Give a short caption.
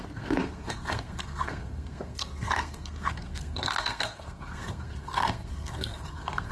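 A person biting off and chewing pieces of hard clear ice.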